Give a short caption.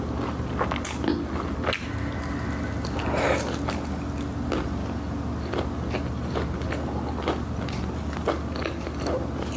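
Close-miked biting and chewing of crispy yangnyeom Korean fried chicken, with irregular crunches of the fried skin throughout, over a faint steady low hum.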